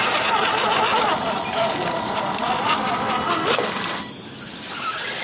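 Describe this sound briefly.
Steady high-pitched chorus of insects from the surrounding forest.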